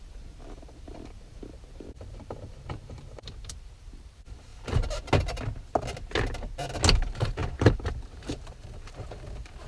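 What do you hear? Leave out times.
Plastic dash fascia around the head unit being worked loose and pulled out of the dash: scattered light clicks.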